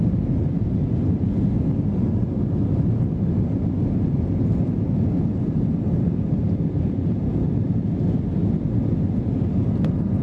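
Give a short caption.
Steady cabin noise inside an Airbus A321 over the wing as it taxis: a low, even engine drone and ground rumble with no clear change in pitch.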